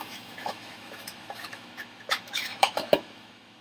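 Hands handling plastic-wrapped trading-card boxes on a table: scattered light plastic crinkles, taps and clicks, with a few sharper clicks past the middle.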